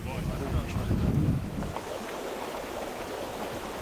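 Wind rumbling on the microphone with faint voices over it. About halfway through it gives way abruptly to a steadier, thinner hiss.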